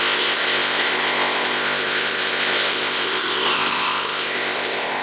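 Farm tractor's diesel engine running steadily as the tractor pulls a manure trailer past.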